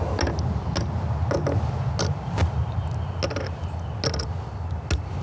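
Mancala pieces dropped one at a time into the board's pits as a player sows a move: faint, separate clicks, about ten of them, irregularly spaced.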